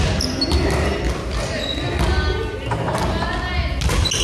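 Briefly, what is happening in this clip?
Badminton rallies in a large echoing sports hall: sharp cracks of rackets striking the shuttlecock and players' feet thudding on the wooden court, over indistinct voices.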